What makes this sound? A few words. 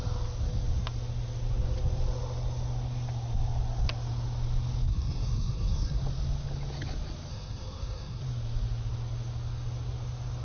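motor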